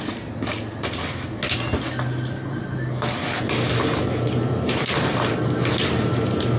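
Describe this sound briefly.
A metal spoon stirring chopped boiled pork cheek in a plastic bowl: irregular clicks, taps and scrapes of the spoon against the bowl. A steady low hum runs underneath.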